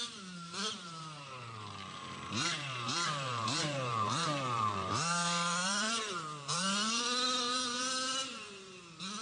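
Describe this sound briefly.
Small engine of a Losi MTXL radio-controlled monster truck revving up and down again and again as the truck drives.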